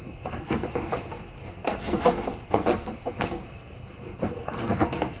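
A mesh bug screen scraping and rustling against the ATV radiator and its frame as it is slid in by hand and worked into its notches: a run of small scratches and taps.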